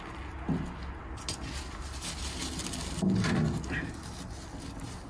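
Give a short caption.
Clunks and knocks of a sheet-metal tin can being handled and lifted off a chicken over embers.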